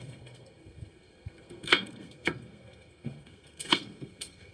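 Kitchen knife chopping a peeled root vegetable on a wooden cutting board: a handful of sharp, separate knocks of the blade striking the board, the loudest about two and four seconds in.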